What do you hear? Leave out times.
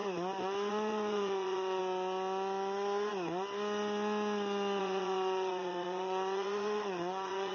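Chainsaw running at full throttle while cutting wood, its pitch dipping again and again as the chain bites.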